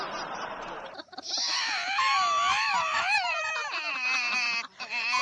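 High, wavering screams or wails, several overlapping, their pitch swooping up and down, starting about a second in after a burst of hiss-like noise; near the end a stuttering cry that falls in pitch.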